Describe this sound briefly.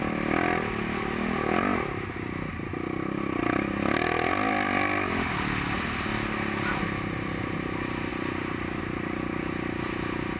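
Yamaha quad's engine running under load on sand.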